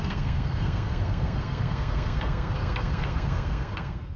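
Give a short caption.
Roadside street ambience: a steady low rumble of passing traffic with scattered sharp clicks and clinks of metal.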